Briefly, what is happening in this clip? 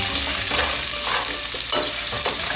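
Chopped onion and minced garlic sizzling as they fry in hot oil in a nonstick pot.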